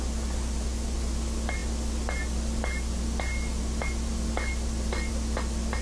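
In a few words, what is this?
hammer and anvil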